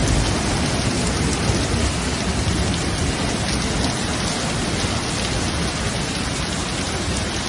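Hailstorm: heavy rain and hailstones pelting a terrace and its furniture, a steady dense hiss with many small impacts.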